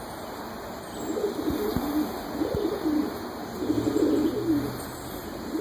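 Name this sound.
pigeon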